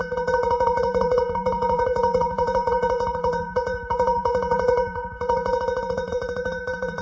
Sound effects > Other
Fingers tapping on metal using a contact mic.